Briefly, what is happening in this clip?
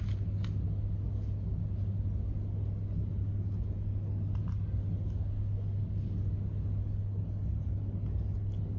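Steady low hum and rumble at a constant level.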